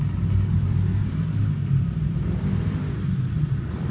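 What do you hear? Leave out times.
Small 70cc four-stroke dirt bike engine (Baja Dirt Runner) running as it rides the track, revving up and easing off several times, inside a large steel-framed indoor arena.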